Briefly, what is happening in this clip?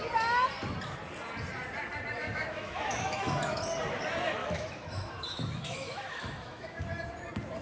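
A basketball bouncing on a hardwood gym floor amid continuous spectator chatter and calls, echoing in a large gymnasium.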